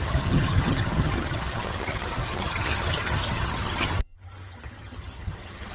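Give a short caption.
Rushing river water with gusts of wind on the microphone.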